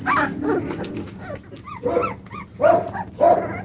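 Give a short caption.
Four-week-old American bully puppies whining and crying in quick runs of short, high cries.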